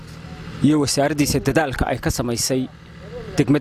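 A man speaking in Somali into a handheld microphone. It starts about a second in, with a brief pause near the three-second mark.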